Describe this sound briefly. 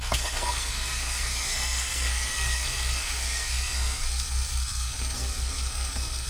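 Electric screwdriver's small motor whirring as it backs out the laptop's bottom-cover screws, in several runs broken by short pauses, with its pitch shifting under changing load.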